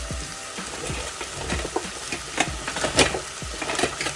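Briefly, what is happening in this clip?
Diced carrots, onions and red pepper sizzling in hot avocado oil in a small Dutch oven as they start to cook down, with sharp crackles here and there.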